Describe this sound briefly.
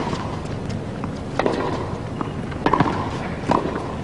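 A tennis serve and baseline rally.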